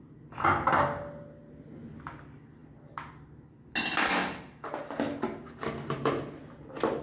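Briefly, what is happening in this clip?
Knocks and clicks of hands working fittings and the plastic cover on top of an electric water heater tank.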